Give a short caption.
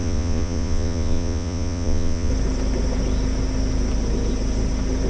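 Steady high-pitched chorus of insects such as crickets, unbroken throughout, over a low steady hum.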